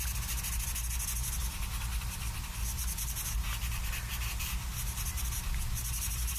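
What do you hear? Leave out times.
Prismacolor colored pencil scratching on sketchbook paper in short back-and-forth shading strokes.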